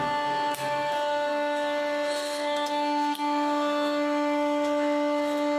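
Friction welding machine running with a steady, even-pitched whine, broken by three small clicks.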